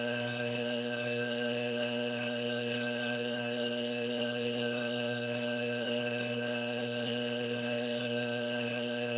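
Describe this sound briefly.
Electric potter's wheel motor humming at one steady pitch as the wheel head spins.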